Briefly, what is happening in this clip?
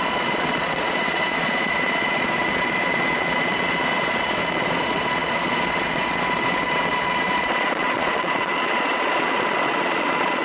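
UH-60 Black Hawk helicopter in flight, heard from inside the cabin with the door open: a steady, loud roar of rotor and turbines with a constant high whine.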